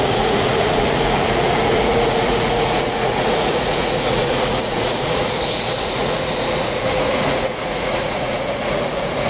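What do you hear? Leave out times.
Taiwan High Speed Rail 700T high-speed trainset accelerating away from the platform.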